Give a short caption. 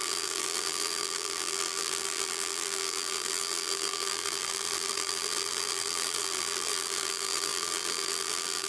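Vevor 14-inch electric cut-off saw running under load, its blade grinding steadily down through a steel bolt: a steady whine over a grinding hiss.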